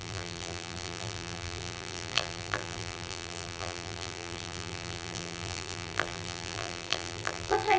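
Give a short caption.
Metal spoon stirring whole spices (black peppercorns, cardamom pods, cinnamon stick) dry-roasting in a small nonstick pan. The spoon and spices make sparse light clicks and scrapes against the pan over a steady low hum.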